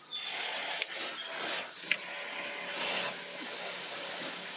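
Industrial three-needle cylinder-bed sewing machine running, stitching dust-bag fabric: a steady mechanical whir, with two sharp clicks about one and two seconds in.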